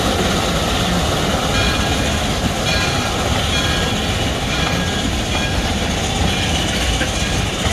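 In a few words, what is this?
steam locomotive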